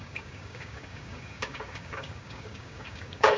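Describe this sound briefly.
Puppies suckling at their mother dog's teats: faint, irregular clicks and smacks.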